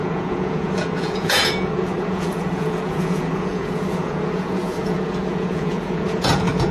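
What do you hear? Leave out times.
Pots, glass pot lids and dishes being handled and set down while being dried by hand.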